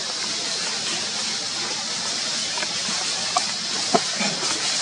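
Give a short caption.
Steady high-pitched hiss of outdoor ambience.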